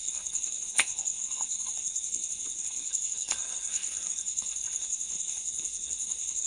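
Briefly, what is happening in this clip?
Close-up chewing of dry-fried spicy silkworms bitten off a skewer, with scattered sharp crunches and mouth clicks.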